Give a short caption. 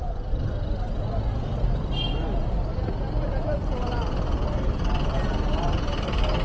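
Busy city street ambience: motor vehicles running close by, with a steady low engine rumble, and indistinct voices of passers-by.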